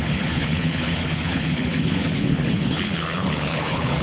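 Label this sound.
motocross bikes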